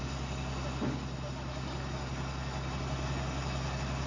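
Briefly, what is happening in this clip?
Diesel engine of a rice combine harvester running steadily at an even low pitch.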